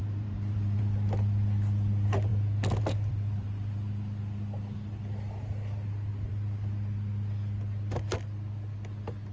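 A steady low machine hum from a running motor, with a few sharp metallic clicks and clinks: two or three close together about two and a half seconds in, and a pair near the end.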